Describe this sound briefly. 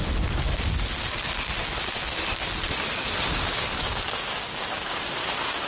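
Wind storm noise around a sailboat moored in a marina: a steady rushing hiss of wind and rain.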